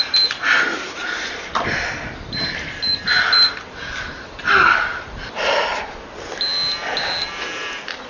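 A workout interval timer beeping short high beeps in clusters of two or three, near the start, about two and a half seconds in and again about six and a half seconds in. Under the beeps a woman breathes hard from exercise, about one breath a second.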